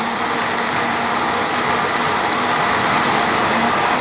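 Froothie Optimum 9200A high-performance blender running steadily, a held motor whine over a churning wash as it purées tomatoes, yogurt, tomato paste and water into soup. This is the long run that heats the soup by friction until it steams.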